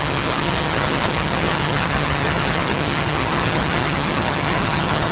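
Rushing water of a rocky river pouring through small cascades and rapids over boulders, a steady loud hiss. It cuts out abruptly for a moment near the end, then comes back.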